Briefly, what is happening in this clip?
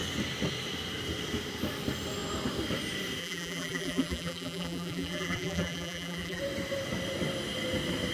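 Stockholm metro train pulling into the station and braking to a stop: steady high wheel squeal and a motor whine that falls in pitch as it slows, the running noise dying away. After it stops there are a few short bursts of hiss.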